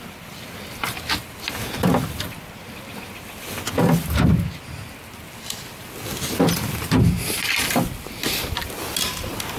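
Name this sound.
canoe paddle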